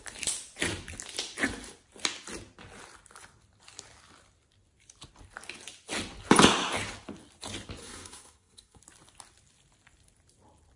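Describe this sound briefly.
Thick, sticky slime being squeezed, stretched and pressed by hands: wet squelching with crackly popping, in several bursts with quiet pauses between.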